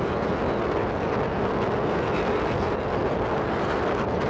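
Steady wind rush over the microphone and road noise from a vehicle travelling along at speed.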